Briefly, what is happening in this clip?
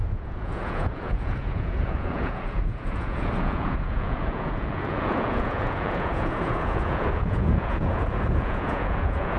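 Jet engines of a landing Boeing 747-8F (four GEnx turbofans) roaring during touchdown and roll-out.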